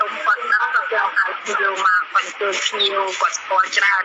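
Speech only: a person talking in Khmer without pause.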